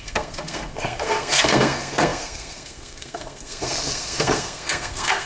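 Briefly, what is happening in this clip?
Metal two-stroke cylinder handled in a stainless steel sink: irregular knocks and clunks as it is turned over and set against the sink, with rubbing as it is wiped down with a soapy paper towel.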